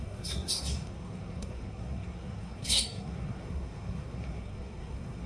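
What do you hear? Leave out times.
Indian ringneck parakeets giving short, shrill squawks.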